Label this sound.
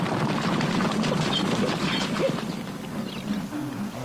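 zebra hooves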